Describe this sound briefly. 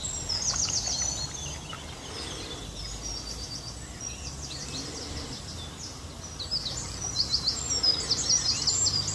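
Songbirds singing short repeated trilling phrases.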